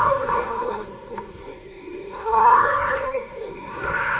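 Two cats caterwauling at each other: long, drawn-out yowls that waver and slide up and down in pitch, loudest at the start and again about three seconds in.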